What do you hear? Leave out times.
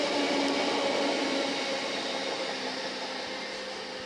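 Freight train of loaded bulk hopper wagons rolling along the track, the wheels clattering over the rails with a steady hum, fading away as the train draws off.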